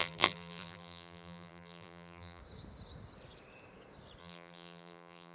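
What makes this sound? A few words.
airsoft rifle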